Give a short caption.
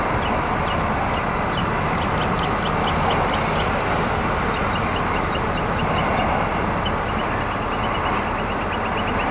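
Airbus A350-900's Rolls-Royce Trent XWB jet engines at taxi idle, a steady even noise as the airliner rolls past. A bird repeats short high chirps in the background.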